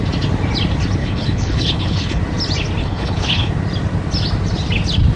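Small birds chirping over and over, high and short, above a steady low rumble. A dull thump, the loudest sound, comes near the end.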